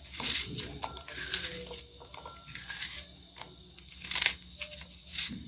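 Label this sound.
onion slicing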